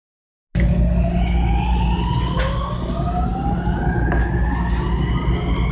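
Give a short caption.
Electric train's inverter-driven traction motors whining as it accelerates.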